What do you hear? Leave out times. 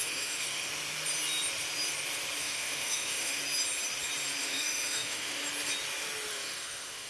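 Makita angle grinder with a disc carving into the dead wood of a Chinese elm trunk: a loud steady grinding with the motor's whine.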